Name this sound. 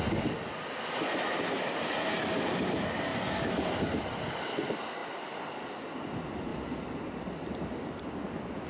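train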